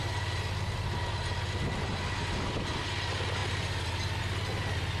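Predator 670cc V-twin engine running steadily under load, driving the go-kart along a trail, with a faint steady high whine above the engine.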